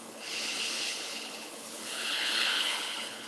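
A woman breathing slowly and audibly in time with a seated cat-cow stretch: two soft, drawn-out breaths of about a second each, the second a little louder.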